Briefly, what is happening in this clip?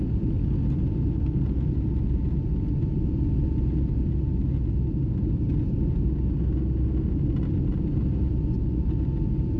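Inside the cabin of a Boeing 757-200 climbing after take-off: the twin jet engines make a steady, loud low rumble with a faint steady whine above it.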